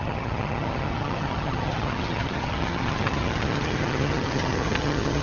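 A Range Rover Sport SUV drives up and passes close by, its engine and tyre noise growing steadily louder as it nears.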